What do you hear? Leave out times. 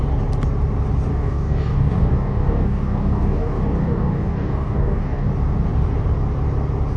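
Diesel bus engine and road noise heard from inside the moving bus.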